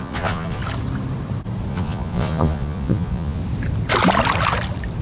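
A fish dropped back into the water with one short splash about four seconds in, after a few light knocks on the boat.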